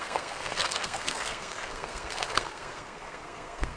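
Shallow creek riffle flowing steadily, with several short, irregular splashes as a hooked rainbow trout is landed by hand and lifted from the water.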